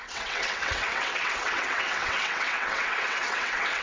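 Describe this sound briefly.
Theatre audience applauding.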